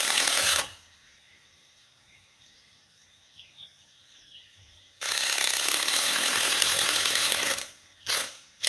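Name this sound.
power drill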